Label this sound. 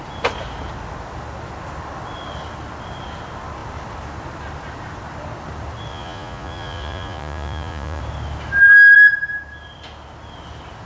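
bullhorn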